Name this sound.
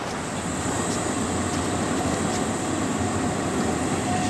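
tram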